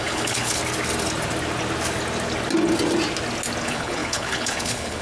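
Churros deep-frying in a stainless-steel fryer, the hot oil sizzling and bubbling steadily. One short, loud knock comes a little under three seconds in.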